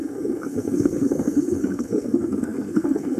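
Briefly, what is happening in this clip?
Scuba regulator bubbles heard underwater.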